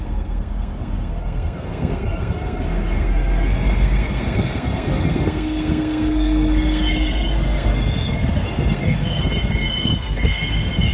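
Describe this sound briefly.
Container freight train's wagons rolling past on the rails with a steady low rumble.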